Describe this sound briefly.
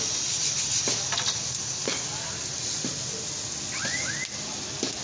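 Oiled burger buns sizzling on a flat iron griddle.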